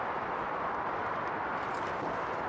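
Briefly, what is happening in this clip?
Steady outdoor background rush at an even level.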